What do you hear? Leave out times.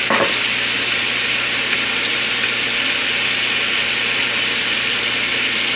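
Chicken breast pieces frying in olive oil in a skillet, a steady sizzle.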